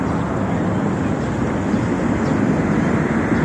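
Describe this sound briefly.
Road traffic.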